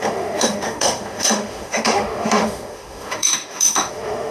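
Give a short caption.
Adjustable spanner tightening the hold-down clamp nuts on a milling machine table: irregular sharp metallic clinks as the steel spanner is fitted on and pulled round the nuts.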